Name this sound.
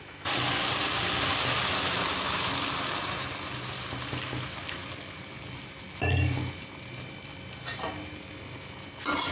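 spatula stirring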